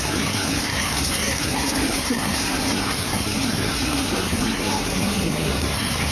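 Water running steadily from decorative tiered fountains, a continuous splashing and trickling.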